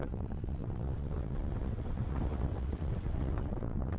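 Wind buffeting the microphone of a camera in a moving car, a steady low rumble with rapid flutter over road noise. A thin high whine glides up about a second in and back down near the end.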